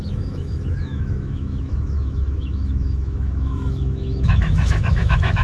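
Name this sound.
dog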